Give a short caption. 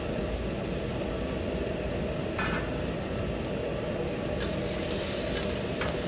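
Sliced onions sizzling in hot oil in a steel wok, with a metal spatula scraping and clicking against the pan now and then as they are stirred, over a steady low rumble.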